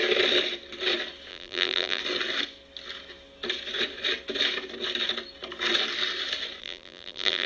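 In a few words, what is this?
snow shovel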